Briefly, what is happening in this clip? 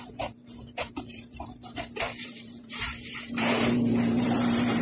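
A knife cutting the thick peel off a large citron (turunj), heard as a string of short cuts and scrapes.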